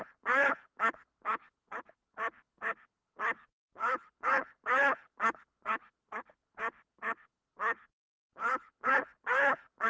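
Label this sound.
duck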